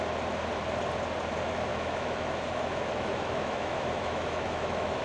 Fan heater 01
A fan heater in a bedroom.